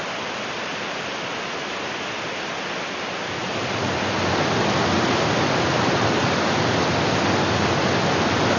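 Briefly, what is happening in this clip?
Waterfall water falling and splashing in a steady rushing hiss.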